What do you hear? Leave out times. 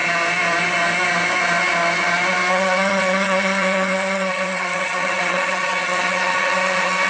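MIG welding arc of an OTC seven-axis welding robot, a steady pitched buzz with overtones.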